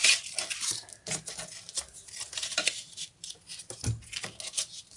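Paper and cardstock rustling and crackling in a run of short, uneven scrapes and crinkles as they are handled and pressed together, with one dull tap on the cutting mat a little after four seconds in.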